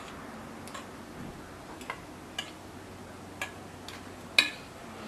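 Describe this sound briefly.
Light clicks and taps of utensils on tableware, about a dozen at irregular intervals.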